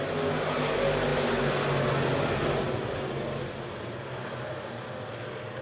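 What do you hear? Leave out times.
A pack of dirt-track sport modified race cars running V8 engines at racing speed.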